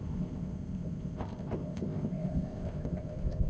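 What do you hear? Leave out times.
Steady low rumble of a fishing boat, with wind and water noise.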